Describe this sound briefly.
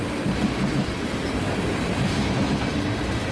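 Freight train cars (tank cars, covered hoppers, boxcars) rolling past close by.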